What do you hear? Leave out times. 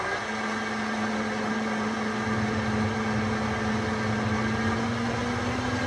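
Vitamix blender running as it purées watermelon into a drink.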